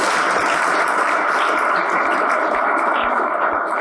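Audience applause, a dense patter of many hands clapping, easing off a little toward the end.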